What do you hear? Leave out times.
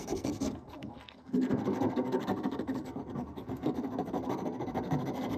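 Sandpaper rubbed back and forth by hand over a rusty, pitted steel car door panel, a rasping scrape in quick rhythmic strokes with a few brief pauses.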